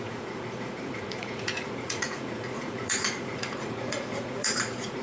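Spoon clinking against a bowl while thick beaten yogurt is spooned out over raw chicken: a few short, sharp clinks in small clusters about two, three and four and a half seconds in, over a faint steady hum.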